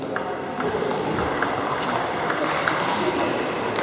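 Table tennis ball clicking off the paddles and table during a rally, with sharp hits about two to three a second that stop near the end.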